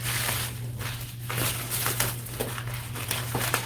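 Packaging being unwrapped by hand: irregular crinkling and rustling of wrapping material.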